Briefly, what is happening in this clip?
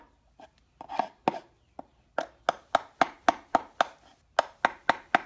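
A steel claw hammer tapping the wooden handle of a chisel as it cuts into a wooden door jamb, paring the hinge recess so the hinge sits flush. A few scattered taps come first.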